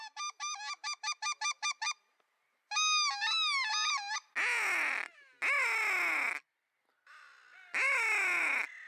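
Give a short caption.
Geese honking.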